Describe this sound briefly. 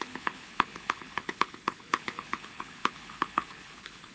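Fingernails tapping on the carved lid of a small round wooden box.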